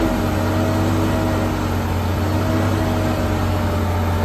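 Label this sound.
forklift engine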